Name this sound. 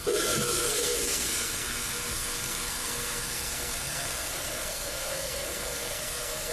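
water tap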